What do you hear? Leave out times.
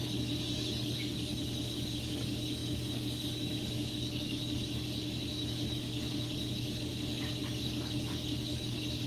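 Steady mechanical hum with a constant low drone and a faint high whine, and a few faint clicks scattered through it.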